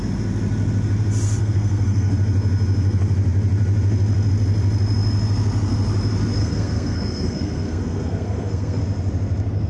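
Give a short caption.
Pakistan Railways HGMU-30 diesel-electric locomotive pulling a passenger train away from a standstill and past at close range.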